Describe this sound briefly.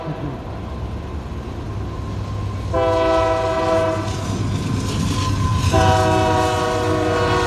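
Union Pacific GE AC44CW locomotive horn sounding for a grade crossing.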